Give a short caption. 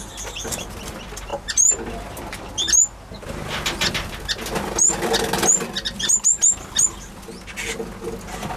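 Small aviary finches calling with short, high chirps.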